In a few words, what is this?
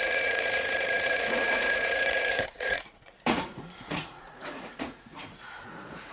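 alarm clock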